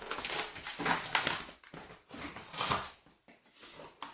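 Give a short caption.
A dog tearing and chewing a cardboard box.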